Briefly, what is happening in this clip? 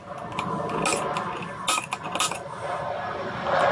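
Spring-loaded automatic center punch snapping against a steel plate, marking hole centers: a series of sharp metallic clicks.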